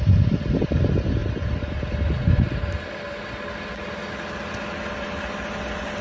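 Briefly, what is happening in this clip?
Wind buffeting the microphone on an open, snowy prairie.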